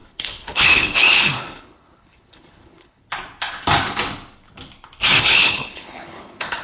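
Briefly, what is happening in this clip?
Cordless drill backing screws out of a steel door hinge in four short bursts, with pauses between.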